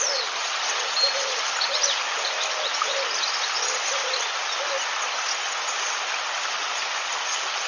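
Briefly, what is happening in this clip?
Outdoor nature ambience.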